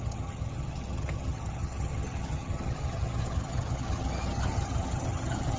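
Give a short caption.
A vehicle engine running steadily, a low even rumble with no change in speed.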